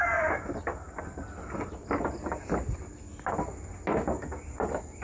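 A rooster's crow trailing off in the first half second, followed by faint, scattered short taps and scuffs.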